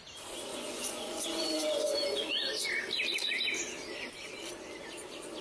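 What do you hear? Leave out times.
Small birds chirping in quick, repeated short calls over a steady background hiss.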